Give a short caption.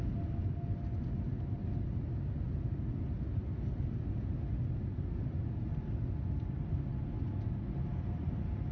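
Steady low rumble inside a Boeing 787's passenger cabin as the airliner taxis at low engine power, with a faint steady engine whine over it and an occasional light knock.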